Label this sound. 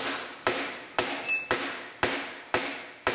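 hammer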